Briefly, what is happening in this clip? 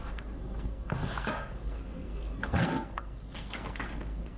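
An aluminium pressure cooker being opened.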